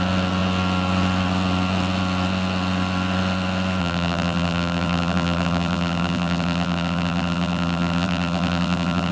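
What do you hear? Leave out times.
Igeba TF 35 thermal fogger's pulse-jet engine running with a steady, even drone during its warm-up.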